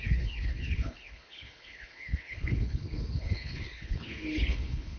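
Birds chirping faintly: a run of short, falling calls repeated a few times a second, with a thinner, higher call later on, over an intermittent low rumble.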